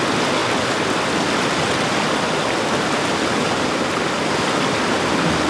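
Mountain stream rushing over rocks: a steady, even rush of running water.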